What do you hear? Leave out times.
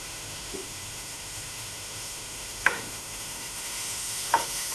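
Potato and pea curry sizzling in a frying pan while a metal spoon stirs it, scraping and clacking against the pan.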